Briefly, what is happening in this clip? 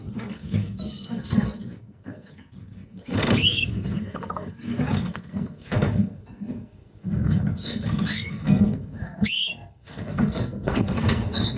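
Portuguese Harlequin canaries chirping with short, quick call notes, some rising, amid wing flutters, rustling and sharp knocks as they hop and fly about the breeding cage.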